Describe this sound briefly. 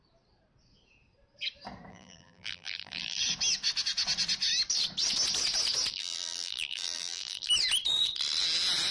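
Caged male weaver (manyar) singing vigorously in two long bouts of rapid chattering with sweeping notes.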